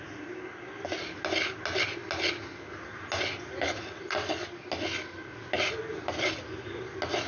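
Wooden spatula scraping against a clay pot, about a dozen short scrapes, as sautéed onions and tomato are scraped out of the pot, over a faint steady hum.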